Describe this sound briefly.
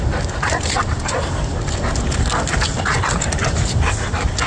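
Dog panting on a leash walk.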